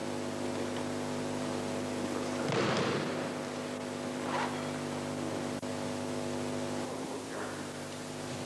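A steady electrical hum made of many evenly spaced tones, from the old recording itself, with one sharp thud on the mat about two and a half seconds in and fainter knocks later as the pinned partner moves on the mat.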